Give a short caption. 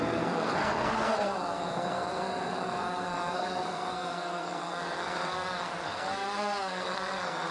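Quanum Nova quadcopter's motors and propellers whining in flight, heard close up from its onboard camera. The pitch wavers up and down as the motors speed up and slow to hold the craft.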